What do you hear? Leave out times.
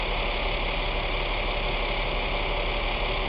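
Utility truck's engine idling steadily: a constant low hum with a hiss over it that does not change.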